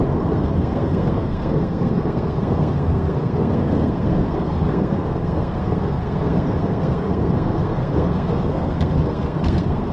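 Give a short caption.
Steady wind noise buffeting a Garmin VIRB action camera's microphone on a bicycle coasting downhill at about 25 mph.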